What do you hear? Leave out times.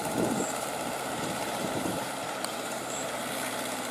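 Mahindra tractor's diesel engine running steadily as its cage wheels churn through a flooded, muddy paddy, with splashing of water and mud.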